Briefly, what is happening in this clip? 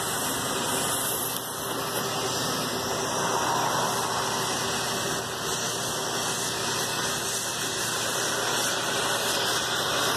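Oxy-fuel machine cutting torch hissing steadily as its flame and cutting-oxygen jet burn through steel plate, with a faint steady hum underneath.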